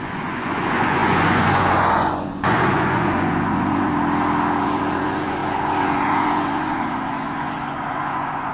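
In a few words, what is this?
sports car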